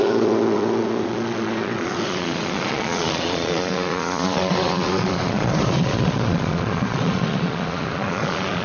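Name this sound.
motorcycle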